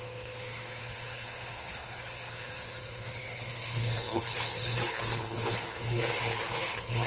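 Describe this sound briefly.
Electric 450-size JR Forza RC helicopter in flight: a steady motor and rotor whine.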